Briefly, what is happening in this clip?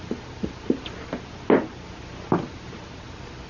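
A cat pawing and batting at small toys inside a curved artificial-grass cat scratcher: about a dozen scattered soft knocks and taps at irregular intervals, a few of them sharper.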